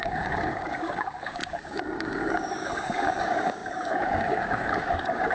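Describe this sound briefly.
Underwater sound picked up by a submerged camera: a steady, muffled rush and gurgle of water, with a few brief higher-pitched sounds scattered through it.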